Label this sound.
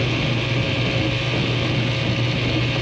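machine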